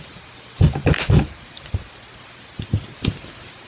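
Short, quiet taps and knocks of rubber stamps being pressed onto card stock on a tabletop: a single tap at the start, a quick cluster about a second in, then a few more near the end.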